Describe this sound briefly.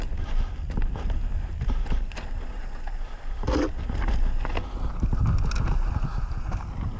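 Mountain bike descending a rough dirt forest trail, heard from a camera on the rider.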